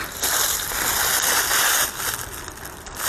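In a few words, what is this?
plastic wrapping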